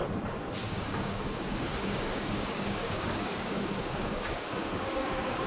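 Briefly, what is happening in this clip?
Steady rumble and hiss of tannery machinery such as wooden tanning drums and their motors, running continuously.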